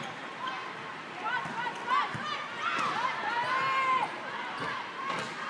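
Athletic shoes squeaking on a sport-court floor as players move during a volleyball rally: a string of short squeaks, then one longer squeak about two and a half seconds in. Sharp hits of the volleyball are also heard, the clearest about two seconds in and near the end, over a hall full of voices.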